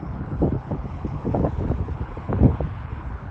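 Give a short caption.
Wind buffeting the microphone outdoors: an irregular low rumble with many short thumps.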